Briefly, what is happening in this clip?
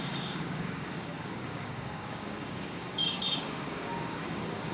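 Steady road traffic passing on a city street.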